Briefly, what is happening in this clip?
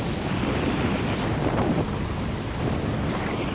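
Wind buffeting a GoPro's built-in microphone during a fast downhill ski run.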